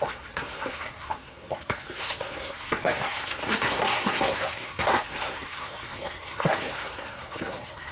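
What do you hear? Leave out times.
A Labrador swimming hard in a swimming pool.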